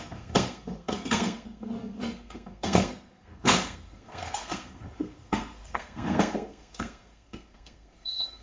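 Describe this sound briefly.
Electric pressure cooker's lid being fitted, turned and locked into place: a string of plastic and metal clicks and knocks.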